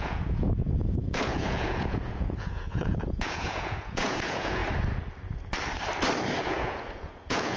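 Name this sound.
revolver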